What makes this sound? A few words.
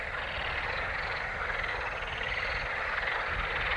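frog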